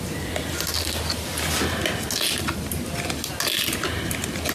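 A flower-shaped silicone mold being peeled off a resin coaster: three short crackling, tearing sounds, about a second apart, as the silicone pulls away from the resin.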